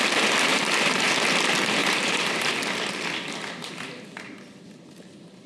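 Audience applauding, loud at first and dying away over a few seconds, leaving only a few scattered claps.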